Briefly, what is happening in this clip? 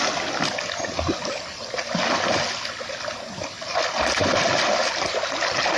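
Two dogs swimming, paddling and splashing through shallow river water.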